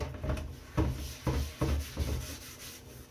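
Cast iron pan being scrubbed by hand in a stainless steel sink: a run of quick, hard scrubbing strokes, then lighter ones in the last second or so, lifting off old seasoning and carbon loosened in a lye bath.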